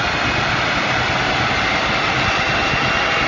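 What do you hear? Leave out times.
Westinghouse J34 turbojet running steadily under way, a loud rushing roar with several whine tones that climb slowly in pitch as the engine speeds up.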